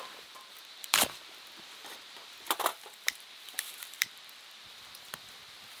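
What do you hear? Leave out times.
Split firewood knocking against other pieces of wood and against a metal fire pit as it is stacked: a scatter of sharp knocks.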